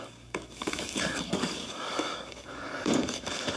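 Foam and plastic packaging being handled and pulled off a bicycle frame, rustling and crinkling, with a sharp click about two and a half seconds in.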